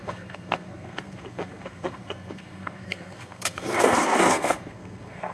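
Kotdeungchigi (Jeongseon buckwheat noodles) slurped hard into the mouth in one loud slurp about three and a half seconds in, lasting about a second. Before it come small wet chewing and mouth clicks.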